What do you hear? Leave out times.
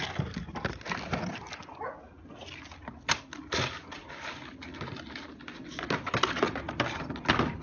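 A boxer dog with its head in a plastic bucket, making dog sounds amid irregular knocks and scrapes of the bucket.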